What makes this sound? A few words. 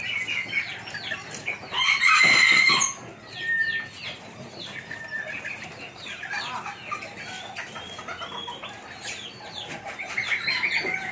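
rooster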